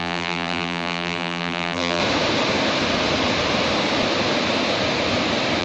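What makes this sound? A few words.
river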